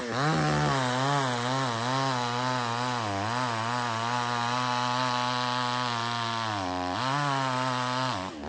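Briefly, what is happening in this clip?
Chainsaw engine at full throttle, cutting a tree trunk, its note wavering under load.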